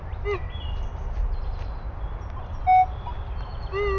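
Metal detector giving target tones as the coil is swept: a couple of short warbling tones early on, a short sharp beep about three seconds in, then a steady held tone starting about four seconds in while a button on the control box is pressed.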